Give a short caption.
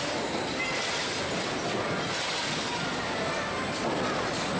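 Large mechanical carousel of metal-and-wood creature machines turning: a steady clattering rumble with brief high squeaks scattered through it.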